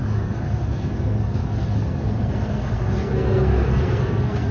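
City bus engine idling, a steady low hum heard from inside the cabin at the front, with a faint higher whine coming in about three seconds in and fading before the end.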